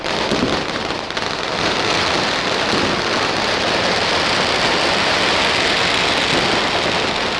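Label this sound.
firecrackers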